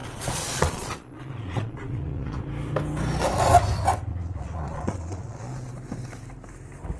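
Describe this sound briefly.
Plastic bag and packing material rustling and scraping as they are handled inside a cardboard box, in irregular bursts.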